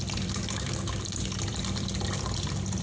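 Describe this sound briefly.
Steady rushing noise like running water, with a low hum underneath and a few small clicks.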